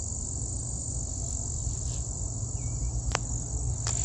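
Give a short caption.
Steady high-pitched trilling of crickets in an autumn prairie, unbroken throughout, over a low rumble.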